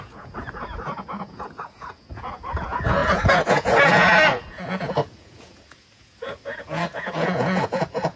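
Toulouse geese honking: a loud burst of honking from about two to four seconds in, then another, softer bout of calls near the end. Softer bird calls come before the first burst.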